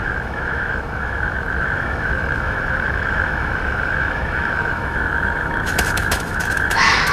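A chorus of natterjack toads calling: a steady, high, rasping trill. A few sharp clicks come near the end, and then a louder, nearer call.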